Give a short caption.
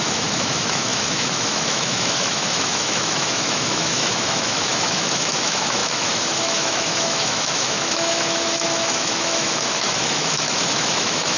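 Steady rain falling during a thunderstorm.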